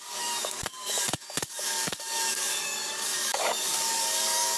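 Brad nailer firing about five sharp shots in quick succession, driving brads into a hardwood drawer frame, followed by a short scrape of wood on wood as the pieces are handled.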